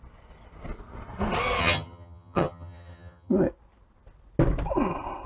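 Ryobi 18V cordless drill driver run in about four short bursts, driving screws into wood; the loudest burst comes about one and a half seconds in, and the motor's pitch drops as some bursts stop.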